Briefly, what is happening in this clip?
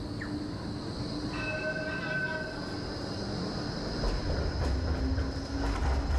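Electric street tram running on its rails: a steady motor hum and rumble.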